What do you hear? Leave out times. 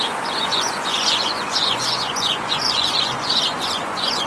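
A flock of house sparrows chirping nonstop, many short chirps overlapping at once, over a steady background rush.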